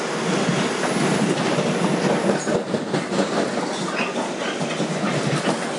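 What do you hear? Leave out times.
2001 Bombardier R142 subway car running between stations, heard from on board: steady wheel-on-rail running noise.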